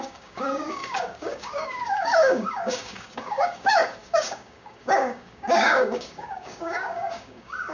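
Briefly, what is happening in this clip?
A litter of five-week-old Brittany puppies whining and yelping almost without pause, in short calls that slide down in pitch.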